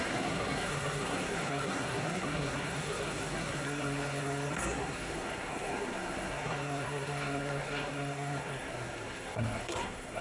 Tours, France - Tram into the main street
Into the main commercial street of Tours, tramway are passing by during a quiet morning. This tramway sound is specific to Tours city. It's not the same elsewhere.
14 August 2017, ~10:00